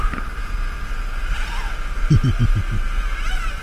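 A racing multirotor's SunnySky 2205 2300KV brushless motors whining in flight, their pitch rising and falling as the throttle is worked, then holding a steady high whine. A short low rumble comes about two and a half seconds in.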